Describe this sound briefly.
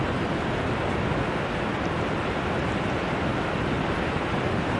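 Ocean surf washing in over a flat sandy beach, a steady rush of noise without breaks, with wind buffeting the microphone.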